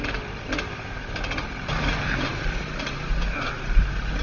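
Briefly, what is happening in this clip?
Yamaha WR200 two-stroke trail bike engine running over rough ground, the revs rising and falling continually. Sharp knocks from bumps and a low wind rumble on a helmet-mounted microphone are mixed in.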